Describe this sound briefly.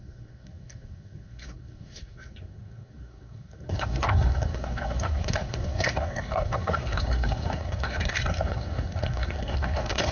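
Eggs frying in oil in a non-stick pan, sizzling and crackling with frequent sharp pops.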